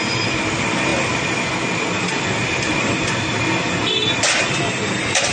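Sabudana vadas deep-frying in hot oil in an iron kadhai: a steady, loud sizzle. A few short metal clinks from the perforated steel skimmer come about four and five seconds in.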